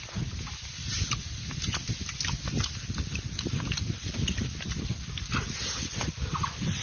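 Close-up eating sounds of people chewing handfuls of biryani, with wet smacking and scattered sharp mouth clicks.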